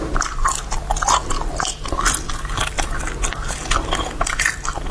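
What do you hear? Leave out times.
A person eating close to the microphone.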